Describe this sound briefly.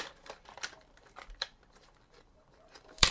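Irregular light clicks, taps and crinkling of plastic parts and wiring being handled inside an opened robotic vacuum cleaner's shell, with one sharp snap.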